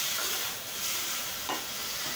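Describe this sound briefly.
Chopped tomatoes and onions sizzling in oil in a metal kadai, with a steady hiss.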